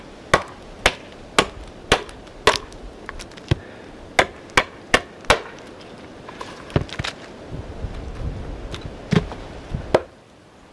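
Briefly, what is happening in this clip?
A hand-forged broken-back seax chopping into wood.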